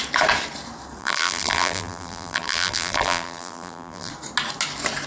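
Two wooden spoons tossing cauliflower florets and carrot slices in a bowl: irregular clicks and scrapes of wood against the bowl as the vegetables shift.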